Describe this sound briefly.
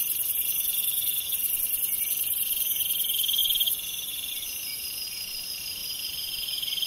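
Insect chorus, cricket-like.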